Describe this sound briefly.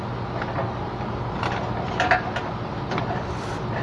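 Scattered clicks and knocks as a car's radiator assembly with its electric cooling fan is worked loose and pulled from the front of the car, over a steady low hum.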